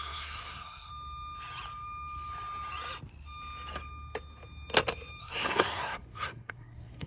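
Electric motor of a small RC rock crawler whining at one steady high pitch, then several sharp knocks and a brief clatter about five seconds in as the truck tumbles over onto the rocks.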